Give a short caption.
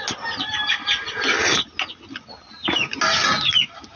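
Chickens calling: a run of short, falling chirps.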